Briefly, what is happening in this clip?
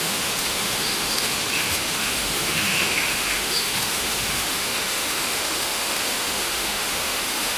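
Waterfall rushing steadily, with short bird chirps now and then.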